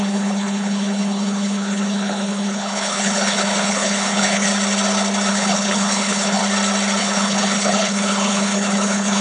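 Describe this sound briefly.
Boxford lathe running with a steady hum while a twist drill held in the tailstock drill chuck bores into the spinning workpiece.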